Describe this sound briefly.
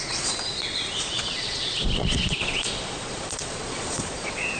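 Wood fire crackling in a small twig stove, with sharp, irregular pops throughout from the burning, resinous wood.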